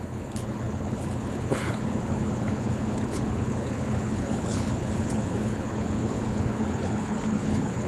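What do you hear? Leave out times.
Wind buffeting the microphone over a steady wash of city traffic noise, with a low steady hum underneath and a few light clicks.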